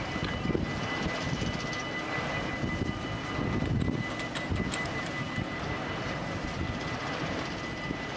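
Dutch level-crossing warning bells ringing continuously as the barriers lower, over a steady low rumble.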